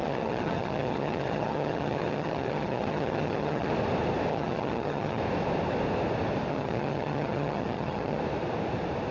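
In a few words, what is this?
river rapids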